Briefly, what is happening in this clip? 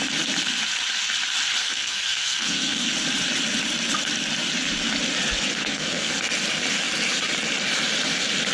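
Venison steaks and canned mushrooms frying in butter in a cast-iron pan: a steady sizzle with scattered pops and spatters.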